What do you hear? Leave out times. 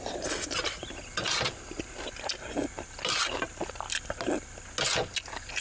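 Close-up eating sounds: chewing and lip smacking, with irregular sharp clicks throughout.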